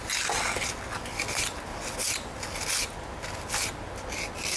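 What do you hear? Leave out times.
Small steel tuck pointer scraping mortar off a trowel and packing it into a brick joint: a quiet run of short, irregular scrapes.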